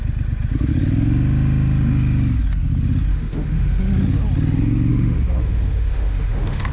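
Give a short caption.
A 2019 Triumph Scrambler's parallel-twin engine running under way on a dirt and rock track.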